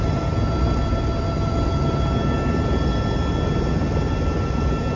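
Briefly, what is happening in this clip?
Helicopter engine and rotor running steadily, heard from inside the cockpit: a dense low rumble with a constant high whine over it.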